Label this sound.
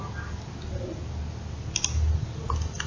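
computer mouse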